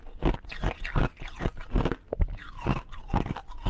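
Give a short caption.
Hard ice being bitten and chewed: a continuous run of sharp, crackling crunches.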